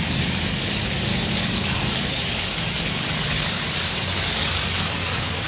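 Steady traffic noise of motorcycle engines running close by, a low even hum under a constant hiss.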